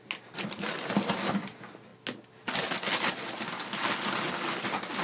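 Tissue paper in a cardboard shoebox crinkling and rustling as hands pack a sneaker and fold the paper over it. There is a shorter stretch at first, a sharp tap a little after two seconds, then a longer, louder stretch of crinkling.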